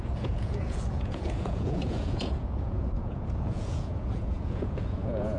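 Outdoor background at a busy field: a steady low rumble with faint voices of people nearby, and a few light clicks and rustles as a cardboard toy box is handled.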